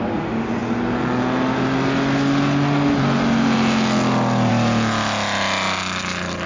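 Maserati 250F Grand Prix car's straight-six engine under hard acceleration. It rises in pitch for about three seconds, then the pitch and level fall away as the car passes and pulls off up the course.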